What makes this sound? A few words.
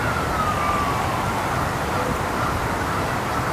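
waterfowl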